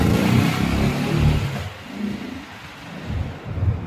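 Jawa 42 motorcycle's single-cylinder engine as the laden bike rides past and away, loud in the first second or so, then fading into the distance.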